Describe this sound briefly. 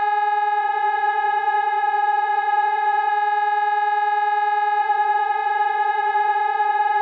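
PPSS 600-C civil-defence siren sounding the Austrian all-clear signal ("Entwarnung"): one steady, unchanging tone, meaning the danger is over.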